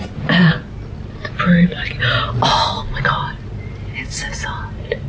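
A woman's breathy whispers and gasps, in short scattered bursts, with one brief click about two and a half seconds in.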